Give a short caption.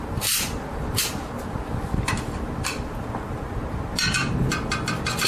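Scattered light clinks and scrapes of a cake knife and plates on a table as a cake is cut and served, over faint room chatter.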